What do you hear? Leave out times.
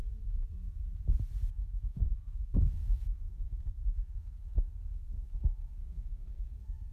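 Handling noise of paper, plastic film and double-sided tape being worked by hand on a hard tabletop. A low rumble runs through, with scattered soft knocks and taps.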